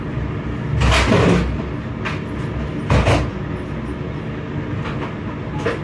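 Household knocks and bangs: a clattering bang lasting over half a second about a second in, a sharper bang about two seconds later, then a few light clicks, over faint steady background noise.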